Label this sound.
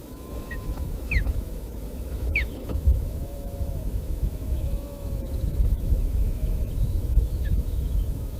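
wind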